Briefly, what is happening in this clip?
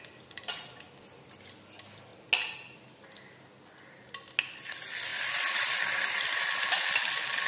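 Marinated paneer cubes shallow-frying in hot oil in a non-stick kadai.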